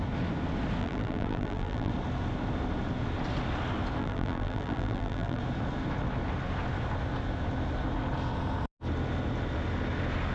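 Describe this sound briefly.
Small motorcycle's engine running steadily at cruising speed, with heavy wind and road noise.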